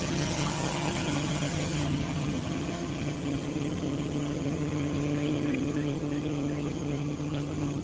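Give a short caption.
A steady engine drone.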